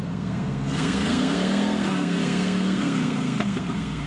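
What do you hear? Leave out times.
Jeep TJ Wrangler engine rock crawling.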